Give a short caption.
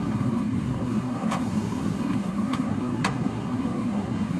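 Diesel engine of a JCB 3DX backhoe loader running steadily under load as it works its backhoe arm loading gravel into a tractor trolley, with a few sharp knocks.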